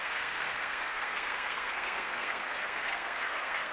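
A crowd applauding and cheering steadily, greeting a successful Falcon 9 main engine cutoff and stage separation.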